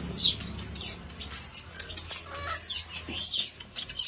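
Baby macaque crying: a quick run of shrill squeals, each falling in pitch, two or three a second.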